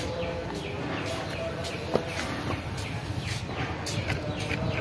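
Small birds chirping repeatedly in short, quick, falling notes over a steady low background rumble, with one sharp click about two seconds in.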